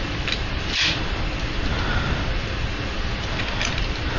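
A few scattered clicks from a computer mouse and keyboard being worked, the loudest about half a second in, over a faint steady hiss.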